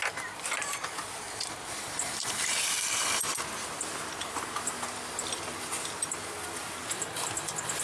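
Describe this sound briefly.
Metal hand tools clicking and knocking against engine parts while the vacuum pump is worked on in a Mercedes Sprinter engine bay.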